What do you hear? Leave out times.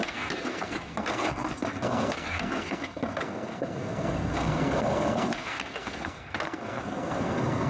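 Skateboards rolling on rough pavement, with many sharp clacks of tail pops and landings. Trucks grind and slide along the edge of a concrete ledge on the stairs.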